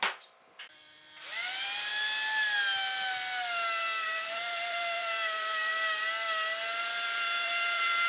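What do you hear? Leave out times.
Electric plunge router with an edge guide running a cut along a board.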